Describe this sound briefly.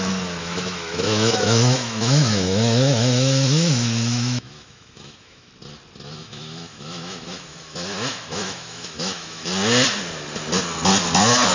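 Dirt bike engines revving on a trail as riders pass close by, the pitch swinging up and down with the throttle.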